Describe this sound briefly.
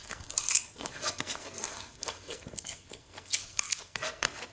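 Close-up eating sounds: a mouthful of stir-fried egg noodles chewed and slurped with many quick wet mouth smacks, and now and then a metal fork against the paper noodle box.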